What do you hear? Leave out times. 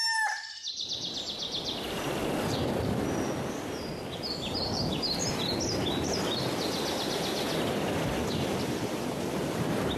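A white cow moos, one long call rising in pitch.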